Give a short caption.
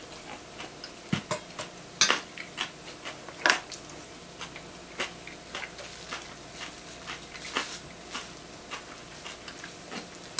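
Metal cutlery clinking and tapping against stainless-steel bowls and a glass baking dish during a meal, in scattered separate clicks with a faint steady hum underneath.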